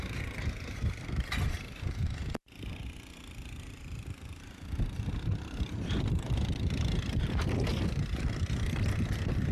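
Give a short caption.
ATV engine running as it tows a roping dummy, under a heavy low rumble of wind and motion on a camera worn by a rider at the lope, with a few sharp clicks.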